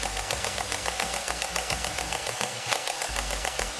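Battery-operated toy SCAR-L rifle firing on automatic: its electric motor and gearbox cycle in a rapid, steady clatter of clicks, showing off its rate of fire.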